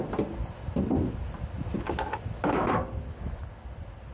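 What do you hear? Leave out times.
Irregular knocks, clicks and rustles of things being handled.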